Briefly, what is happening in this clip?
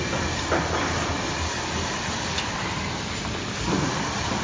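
GD 210 dry offset bucket printing machine running: a steady mechanical hiss and rumble.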